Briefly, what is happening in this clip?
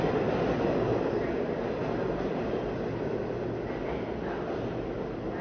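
New York City subway trains moving in an underground station: a steady rumble of wheels on rail.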